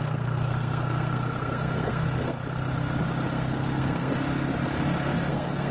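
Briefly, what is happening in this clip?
Motorcycle engine running steadily at a low cruising pace, heard from the rider's seat, with a thin high whine over it that rises slightly in pitch.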